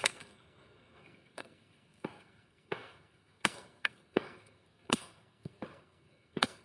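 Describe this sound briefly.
Machete chopping small sticks of wood: a run of about a dozen sharp, separate strikes at uneven spacing.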